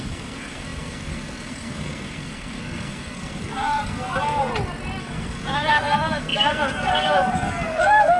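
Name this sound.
bicycle ride noise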